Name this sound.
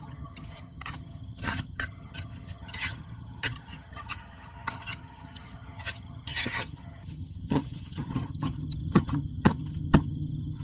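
scoop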